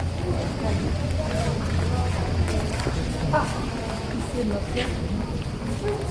Jelsa, Hrvatska - Church bells at noon
Voices of tourists passing by an old church in Jelsa, Hvar. At noon the bells start chiming and children sing to the bells.
Jelsa, Croatia, August 2014